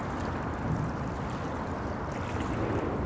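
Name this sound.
water and traffic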